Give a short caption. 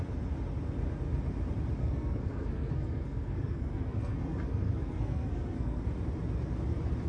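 Semi truck's engine and tyres rumbling steadily, heard from inside the cab as it rolls along a gravel road.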